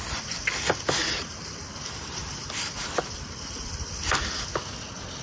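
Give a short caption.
Kitchen knife slicing an orange into wedges on a wooden cutting board, the blade striking the board in a series of sharp, irregular taps.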